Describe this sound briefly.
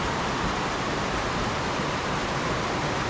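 Heavy rain falling in a steady, even rush, with runoff pouring off the roof edge in a stream. No thunder claps.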